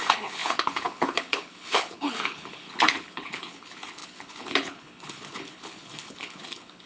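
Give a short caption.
Plastic toy packaging crinkling and tearing as a sticky-hand toy is unwrapped by hand, in a quick, irregular run of crackles and rustles.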